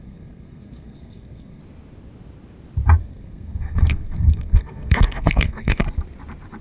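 Handling noise from the camera: a thump, then a run of knocks, clicks and clatter, the loudest a few sharp clicks near the end, as it is moved along a wall and in through a sliding door.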